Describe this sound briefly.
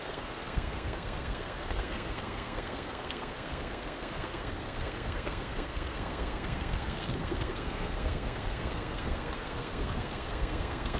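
Steady rain falling on open water and a waterfront, with a low rumble underneath.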